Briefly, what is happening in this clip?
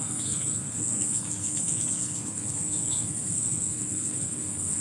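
Insect chorus trilling high and steadily with a regular pulse, over a low steady background rumble, with a few faint short chirps here and there.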